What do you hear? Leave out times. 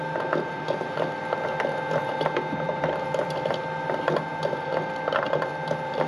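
A Filamaker shredder running with a steady whine from its drive.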